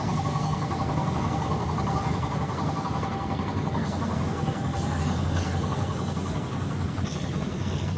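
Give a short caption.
An engine idling steadily at an even, unchanging speed.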